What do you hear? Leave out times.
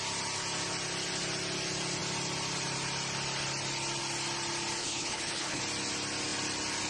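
Heavy-duty SH300-series electric drum floor sander running steadily, its 300 mm abrasive drum grinding the old finish off a wooden plank floor. A dense, even sanding hiss sits over the steady hum of the motor.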